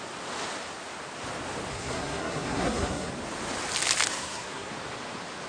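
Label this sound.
ocean waves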